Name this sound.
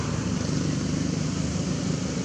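traffic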